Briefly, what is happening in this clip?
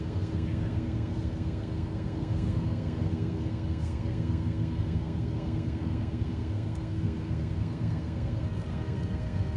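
Cabin noise of a Boeing 737 climbing out after takeoff: the jet engines' steady rumble, with several steady droning tones over it.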